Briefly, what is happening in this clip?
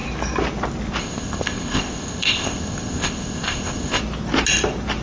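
Close-up eating sounds: a fork clicking and scraping on a plate and crisp salad being bitten and chewed, in scattered irregular clicks and crunches.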